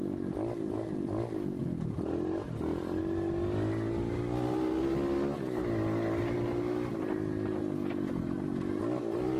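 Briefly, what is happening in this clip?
Dirt bike engine revving as the bike is ridden along a rough trail.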